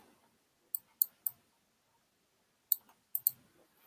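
Computer mouse clicks: about eight short, sharp clicks, some in quick pairs, with near silence between them.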